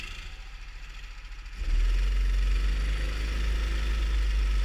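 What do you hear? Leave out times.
Rental kart engine running at low revs as the kart rolls slowly, heard from a camera mounted on the kart.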